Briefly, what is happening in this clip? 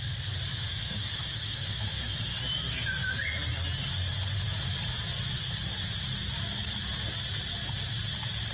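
Steady outdoor ambience, a constant high hiss over a low rumble.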